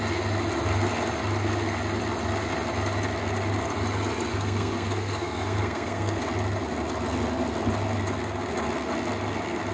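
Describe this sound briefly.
Electric concrete mixer running with a steady motor hum.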